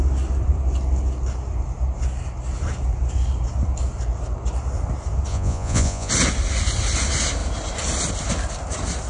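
Snow crunching underfoot and being patted and packed by hand, louder for a second or two past the middle, over a low rumble.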